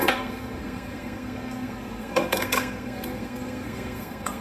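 A few light clicks and rustles of hands working a rubber hose at a brass barb fitting, over a steady low hum of room tone.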